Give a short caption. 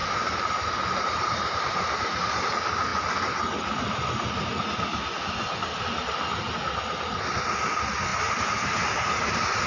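Container freight train rolling past: a steady rolling rumble and rattle of the wagons' wheels on the rails.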